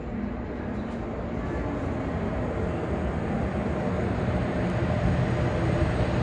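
Seoul Subway Line 1 electric commuter train approaching and entering the station, its low rumble growing steadily louder as it nears.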